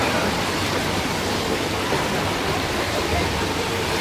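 Steady indoor swimming-pool hall ambience: a wash of water noise with indistinct voices in the background.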